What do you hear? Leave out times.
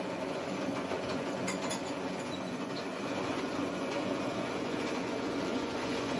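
Ceiling fan manufacturing machine running steadily, a constant mechanical hum with a noisy whir.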